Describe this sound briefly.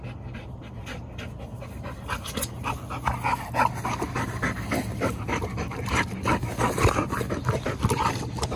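Golden retriever panting hard and fast, close by, winded from chasing balls.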